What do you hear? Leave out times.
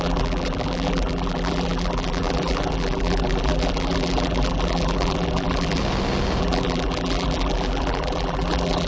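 Loud, steady engine-room noise of an oil tanker's main diesel engine running, with low, even hums under a constant mechanical din.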